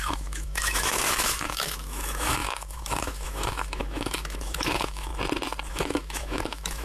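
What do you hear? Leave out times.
Frozen crushed ice being bitten and chewed, a quick run of crisp crunches.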